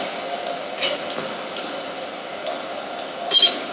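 A chef's knife tapping and scraping lightly against a ceramic plate while slicing cooked steak, with one sharper, ringing metal clink about three and a half seconds in.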